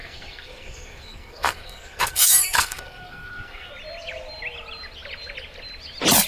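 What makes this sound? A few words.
birds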